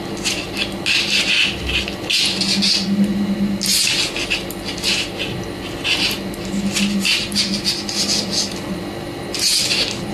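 Metal double-pointed knitting needles scraping and clicking lightly against each other as stitches are worked, with yarn rustling; short scratchy sounds at an uneven pace, about one or two a second.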